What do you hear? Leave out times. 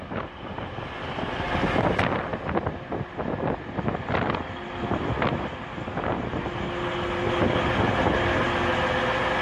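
TransPennine Express Class 185 diesel multiple units.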